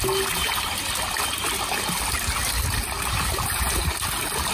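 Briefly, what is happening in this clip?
Water splashing and trickling as live fish thrash inside a seine net drawn together in shallow water, with small irregular splashes and water running off the netting.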